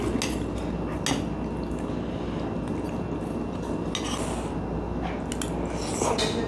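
Metal spoon clinking and scraping against a stainless steel bowl while eating, a few separate sharp clinks.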